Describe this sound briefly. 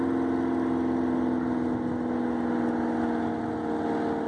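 ACA Allertor 125 outdoor warning siren winding down, its steady wail slowly falling in pitch.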